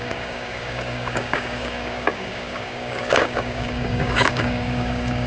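Plastic VHS clamshell case being handled and turned over on a bedspread: a few light taps and clicks, with two louder sharp clicks about halfway through and a second after, over a faint steady hum.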